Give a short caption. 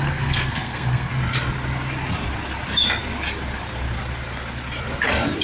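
Rear-loader garbage truck's diesel engine running at a distance, a steady low hum.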